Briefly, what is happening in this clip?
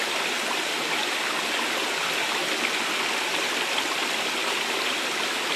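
Shallow, rocky stream flowing over and between boulders: a steady rush of running water.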